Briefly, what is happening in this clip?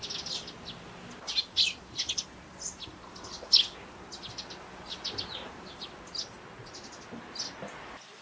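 Eurasian tree sparrow chirping.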